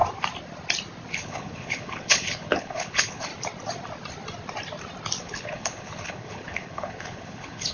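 Close-up mouth sounds of someone chewing a mouthful of bhatura (fried bread) with chole: irregular short smacks and clicks, a few a second.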